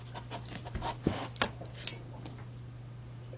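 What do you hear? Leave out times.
Dog eating dry kibble off a wooden floor: irregular crunching and clicking, with a few louder sharp clatters.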